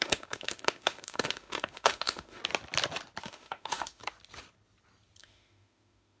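Clear plastic toy packaging crinkling and crackling as hands work it open, a dense run of crackles that stops about four seconds in.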